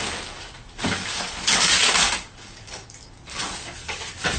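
Plastic packaging crinkling and rustling in bursts as it is pulled and peeled off a board. The loudest burst comes about two seconds in.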